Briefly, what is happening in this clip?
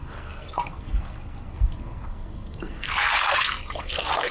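Pond water splashing and trickling as a person wades and gropes with her hands in the shallows along the bank.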